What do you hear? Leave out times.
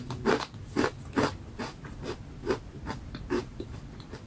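Crisp dried fruit, vegetable and mushroom chips being bitten and chewed close to the microphone, in several spells of rapid crunches with short pauses between them.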